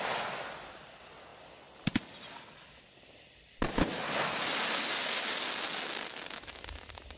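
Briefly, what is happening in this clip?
Brothers 'Pearly Gates' 29-shot 500-gram fireworks cake firing.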